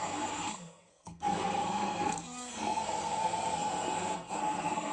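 Electric immersion (stick) blender running in a plastic beaker, puréeing a thick yogurt and cheese sauce, with a steady motor whine. It stops about half a second in and starts again half a second later.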